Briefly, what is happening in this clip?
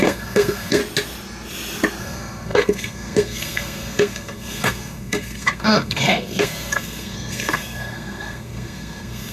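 Metal spoon scraping chicken pot pie filling out of a plastic mixing bowl and spreading it into a raw pie crust: irregular clicks, taps and knocks of the spoon against the bowl and the pie dish.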